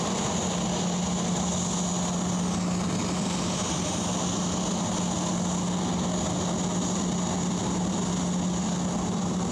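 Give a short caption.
Boeing 737-800's CFM56-7B turbofan engines running at taxi power as the airliner rolls past: a loud, steady jet whine over a low hum.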